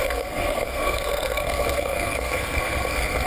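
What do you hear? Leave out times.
Steady mechanical drone with wind rumbling on the microphone and rattling over the bumps, from a ride down a dirt road.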